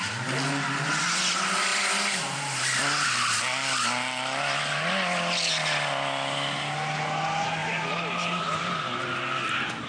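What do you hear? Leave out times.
Car engines on a race circuit, the engine note repeatedly dropping and climbing again as the cars brake and accelerate, with tyre noise and people talking.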